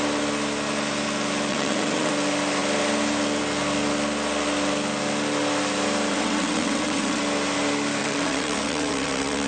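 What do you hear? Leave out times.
The Douglas DC-3 Dakota's two radial piston engines droning steadily under power, heard from inside the flight deck. The sound is a loud, even drone made of several steady tones.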